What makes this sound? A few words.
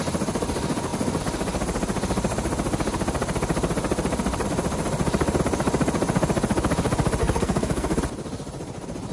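helicopter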